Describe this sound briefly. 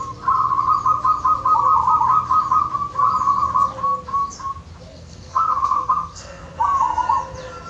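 Zebra dove (perkutut) cooing.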